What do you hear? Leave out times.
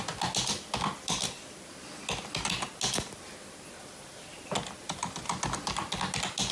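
Typing on a computer keyboard: quick irregular runs of key clicks, with short pauses between the runs.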